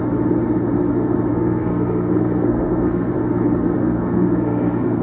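A steady low hum with no change or break.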